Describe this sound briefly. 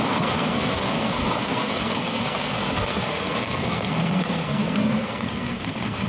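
A herd of African buffalo stampeding through shallow river water: a loud, continuous rush of splashing and pounding hooves that slowly eases.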